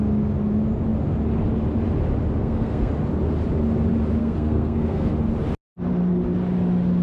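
Jet ski engine running at speed, a steady drone over the rush of spray and wind on the microphone. The sound drops out for an instant about five and a half seconds in, and the engine note is a little lower afterwards.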